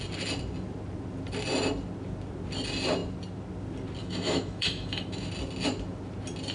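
Generation Green G2 bottle cutter's scoring wheel rasping on a glass wine bottle as the bottle is turned by hand against it, scoring a ring, in short scratchy strokes about once a second. A sharp click about four and a half seconds in is the loudest moment.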